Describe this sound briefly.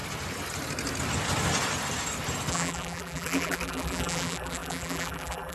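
Tractor engine running steadily as the tractor drives along, heard from on board.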